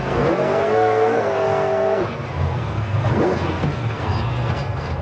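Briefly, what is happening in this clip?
Grave Digger monster truck's supercharged engine running hard under throttle, with a steady low rumble throughout.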